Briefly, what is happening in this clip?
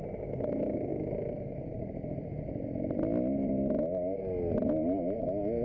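Enduro motorcycle engine heard from on the bike.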